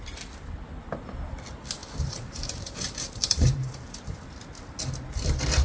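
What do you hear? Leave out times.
Steel manhole cover being worked loose and lifted with lifting keys.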